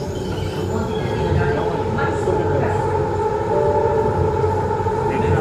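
Metro train running, heard from inside the carriage: a steady rumble with a held whine from the drive motors.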